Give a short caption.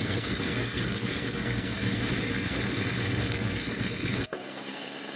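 Stick welding with a 7024 heavy-coating drag rod: the arc crackles and fries steadily as the rod is dragged along a thick beveled steel joint on a backing strap.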